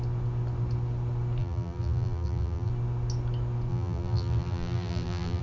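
Steady low electrical hum with a few faint, scattered ticks.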